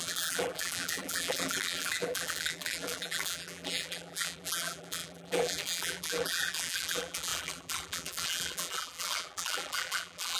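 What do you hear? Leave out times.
Hand hammer striking steel chaff cutter blades on a round steel block.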